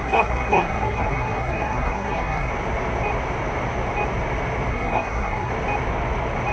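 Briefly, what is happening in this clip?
In-car speed-camera warning device beeping in a rapid, regular series, warning that the car is over the 80 km/h limit in a speed-measuring section.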